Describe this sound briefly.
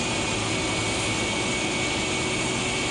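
Steady turbine whine and rumble at a parked Boeing 747-400 waiting for pushback: a constant high tone over a low, even drone.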